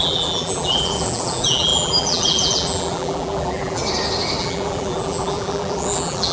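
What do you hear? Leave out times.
A faint chorus of many small birds chirping and trilling, call after call, over a low steady background hiss.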